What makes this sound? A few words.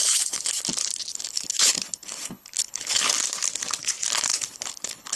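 foil wrapper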